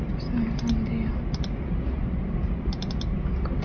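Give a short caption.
Computer keyboard being typed on in short runs of a few quick keystrokes, with pauses between them, over a steady low room hum.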